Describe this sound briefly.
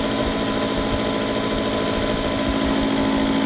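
Metal lathe running with a four-insert carbide fly cutter spinning in its chuck, taking a facing cut across a hardened steel axle cross pin.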